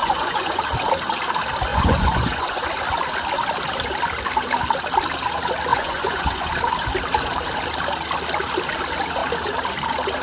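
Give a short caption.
Water trickling steadily in a thin sheet over the edge of a block, splashing onto pebbles and a plastic drain grate.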